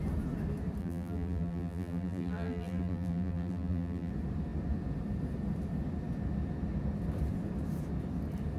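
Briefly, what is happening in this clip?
Interior of a CTA 2600-series 'L' car running between stations: a steady rumble of wheels on the rails with a faint, even whine over it.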